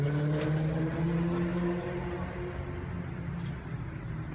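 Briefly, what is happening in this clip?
A car drives past.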